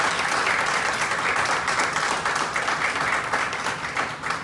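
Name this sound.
applause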